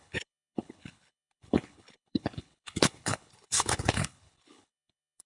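Footsteps crunching over ground strewn with wood chips, then stepping onto a plank floor. There are about six or seven steps, roughly one a second, and the heaviest steps come about three and a half seconds in.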